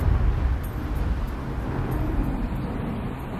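A loud, steady low rumble of noise with no clear pitch, heaviest in the bass, easing a little over the seconds.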